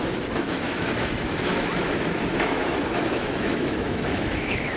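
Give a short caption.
Nemesis Inferno's Bolliger & Mabillard inverted roller coaster train running along its track at speed, heard from on board: a steady, loud rumble and rush with wind on the microphone.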